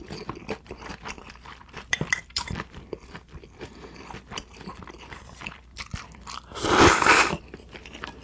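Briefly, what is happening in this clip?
Close-up mouth sounds of eating spicy cold noodles.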